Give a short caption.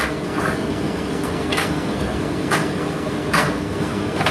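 Indesit IDC8T3 8 kg condenser tumble dryer running mid-cycle: a steady motor and fan hum, with irregular light clicks and knocks from the tumbling drum.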